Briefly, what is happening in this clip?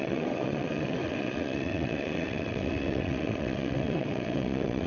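Enduro motorcycle engine running steadily as the bike rides along a dirt trail.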